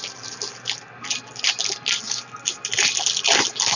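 Foil wrappers of 2018 Bowman Draft baseball card packs crinkling and tearing as packs are ripped open by hand: an irregular run of crackles, loudest about three seconds in.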